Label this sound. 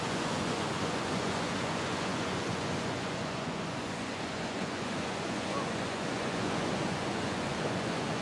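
ocean waves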